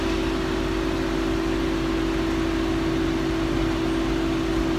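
A steady mechanical hum: one constant low tone over an even hiss, unchanging throughout.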